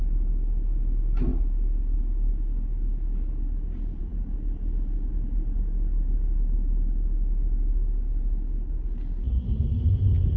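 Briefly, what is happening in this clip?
Cologne Stadtbahn light-rail car running, heard from inside the car: a steady low rumble.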